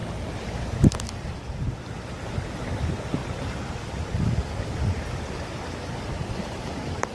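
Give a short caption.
Muddy floodwater of a river in spate after heavy rain, flowing steadily over its bed, with some wind on the microphone.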